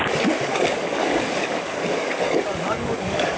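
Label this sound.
wind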